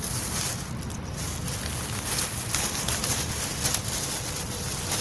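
Plastic bag and paper food wrapper rustling and crinkling as a packed meal is handled and unwrapped, with scattered small clicks over a steady low background rumble.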